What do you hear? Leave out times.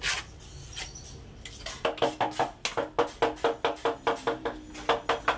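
Steel trowel scraping and slapping cement mortar onto the back of a stone-look wall tile.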